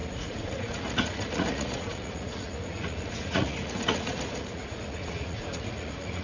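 Sewing machine running, stitching lace trim onto a blouse piece: a steady mechanical clatter with a few sharper clicks.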